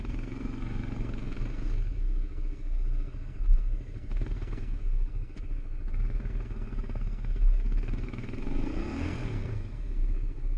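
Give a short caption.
Suzuki LT-Z400 quad's single-cylinder four-stroke engine running at low speed on a rough trail.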